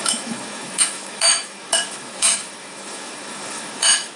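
Metal spoon clinking against a glass bowl while stirring minced meat filling: six short clinks, five of them in quick succession over the first two and a half seconds and one more about four seconds in.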